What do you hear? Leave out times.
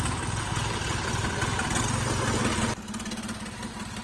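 Tractor diesel engines idling steadily with a low hum.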